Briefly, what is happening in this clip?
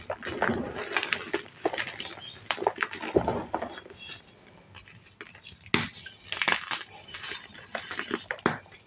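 Dyed, reformed gym chalk blocks being crushed and crumbled by hand, with dense irregular crunching and crackling as the chalk snaps and its crumbs fall onto a pile of broken chalk.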